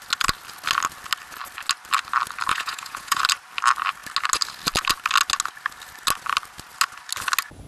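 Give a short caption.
A brush applying hardwax oil to the walnut and purpleheart wood of a tray: the bristles scratch and crackle against the wood in dense, irregular clicks.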